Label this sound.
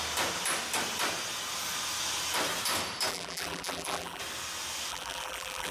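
hammer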